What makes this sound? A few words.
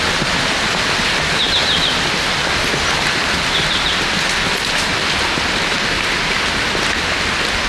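stream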